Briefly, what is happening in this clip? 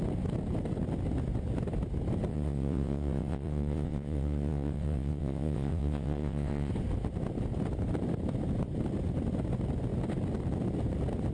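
Indian cruiser motorcycle running at a steady highway cruising speed, its engine and road noise mixed into a heavy, unbroken rumble of wind buffeting the microphone.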